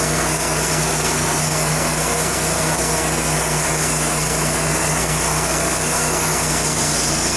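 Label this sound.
sawmill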